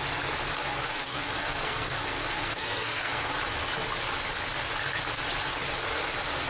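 Kothimbir vadi slices deep-frying in a kadhai of hot oil: a steady sizzle and bubbling. Two short clicks stand out, about half a second in and nearly two and a half seconds in.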